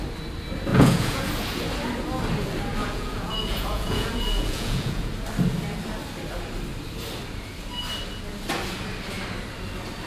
haan, handleshof - haan, handelshof
im handelshof nachmittags
project: : resonanzen - neanderland - social ambiences/ listen to the people - in & outdoor nearfield recordings
21 April, 15:58